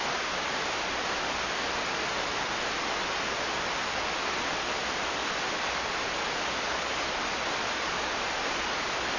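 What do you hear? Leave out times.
Steady hiss from the sound system or recording feed, with a low hum underneath and nothing else.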